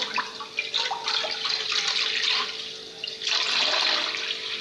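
Water poured from a plastic jug into an empty non-stick kadai, splashing against the metal pan; the pour swells again about three and a half seconds in.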